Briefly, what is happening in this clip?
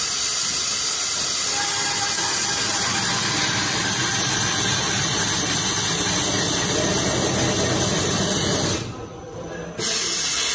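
ABS core slitting machine running, its circular blade cutting a spinning plastic core tube into rings, with a steady hiss.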